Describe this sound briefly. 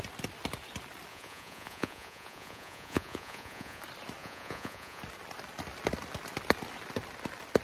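Rain falling on a tent.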